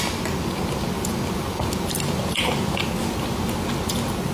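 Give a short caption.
Close-miked eating of a soft, sticky mixed rice bowl: chewing and mouth sounds, with a metal spoon clinking and scraping against a glass bowl in sharp little ticks.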